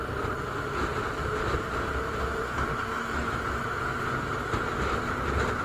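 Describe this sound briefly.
Bajaj Dominar 400 single-cylinder motorcycle riding at a steady pace.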